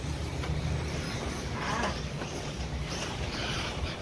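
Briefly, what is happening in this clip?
Radio-controlled off-road race cars running on a dirt track, their sound coming and going as they pass.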